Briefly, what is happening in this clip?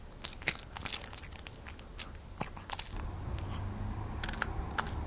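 Chihuahua biting and crunching a small cookie taken from the fingers: scattered sharp crunches and teeth clicks.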